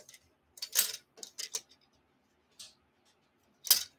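A run of short plastic clicks and clatters, the loudest near the end: the clips of a plastic pants hanger being snapped onto a pair of shorts.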